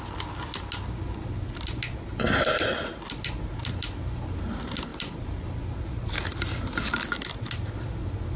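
Light, sharp plastic clicks and taps, scattered and often in pairs, from a solar motion-sensor LED light's plastic housing and hinged heads being handled and moved; a brief soft rustle comes about 2.5 seconds in.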